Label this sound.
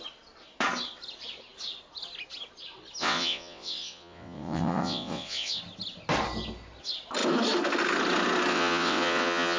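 tractor engine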